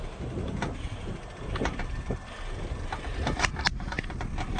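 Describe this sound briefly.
Wind buffeting the microphone of a camera riding on a moving bicycle, a loud steady rumble, with frequent small clicks and rattles from the bike rolling over the paving joints.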